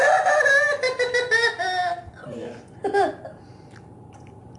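A child's high-pitched, wavering squeal lasting about two seconds, then a short squeak about three seconds in.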